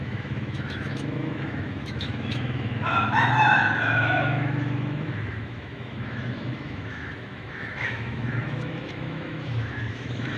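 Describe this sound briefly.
Street ambience.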